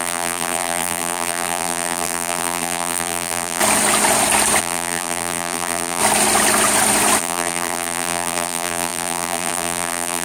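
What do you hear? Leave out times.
Steady rain falling on an asphalt-shingle roof and gutter: a continuous hiss of water with many small drop ticks and a few louder drips.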